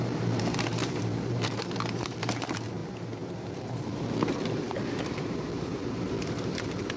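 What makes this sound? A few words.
plastic bag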